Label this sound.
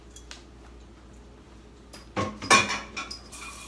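pan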